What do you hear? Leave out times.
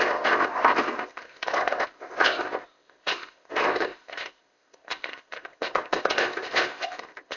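Handling noise from working with parts on a workbench.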